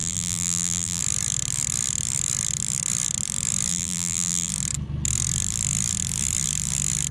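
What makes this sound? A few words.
fishing reel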